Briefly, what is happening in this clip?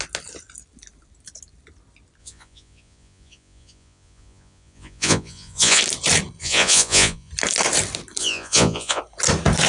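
Glossy slime mixed with clay being squeezed and kneaded by hand: wet squelching with sharp pops as trapped air pockets burst.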